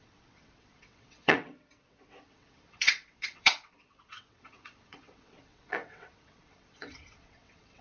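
Aluminium beer can cracked open by its pull tab about two and a half seconds in: a sharp crack with a short fizzing hiss. Around it are a few knocks and clinks of the can and the glass on the table, the loudest about a second in.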